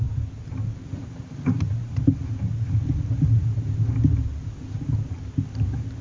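Uneven low rumble and scattered knocks as someone moves around in a kayak, the bumps carried through the hull, while a landed trout is handled in a landing net.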